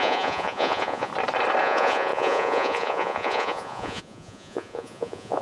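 Vegetable preparation: a dense, continuous rustling clatter for about four seconds, then a few separate sharp taps of a kitchen knife cutting green beans on a wooden chopping board.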